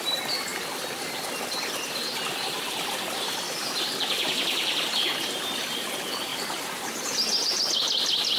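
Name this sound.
birds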